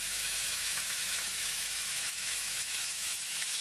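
Thin steaks sizzling steadily on the hot plate of an electric contact grill.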